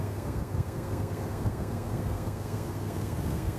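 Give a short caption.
Suzuki 250 four-stroke outboard motor running the boat at speed, with hull water rush and wind on the microphone.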